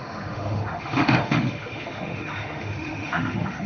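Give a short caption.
JCB backhoe loaders' diesel engines running as they work the ground.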